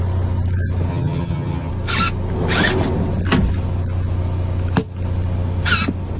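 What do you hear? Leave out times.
Renault T 460 truck's six-cylinder diesel engine idling steadily, heard from inside the cab.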